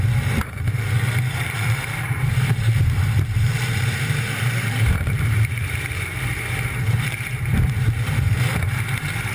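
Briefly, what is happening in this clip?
Demolition derby car's engine running loud through twin open exhaust stacks on the hood, its pitch rising and falling as it is driven.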